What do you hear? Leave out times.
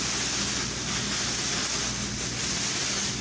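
Ozone Sirocco 2 paramotor wing's nylon fabric rustling and swishing as it is handled and unfolded, a continuous hiss that swells and eases in quick surges.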